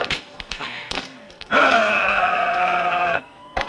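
A few short thuds of blows, then a man's long drawn-out cry held on one pitch for about a second and a half.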